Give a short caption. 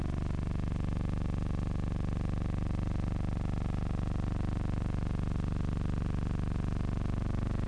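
Steady low droning hum with no distinct events.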